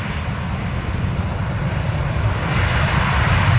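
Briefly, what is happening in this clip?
Air Canada Boeing 787 Dreamliner's GEnx turbofans on final approach.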